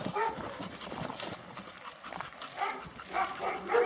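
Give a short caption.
Footsteps of people and dogs walking on a gravelly dirt road, a steady run of short scuffs and knocks.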